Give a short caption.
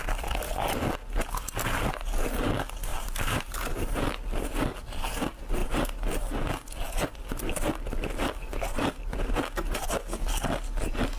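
Close-miked crunching of packed freezer frost being bitten and chewed: a dense, continuous crackle of many small crunches.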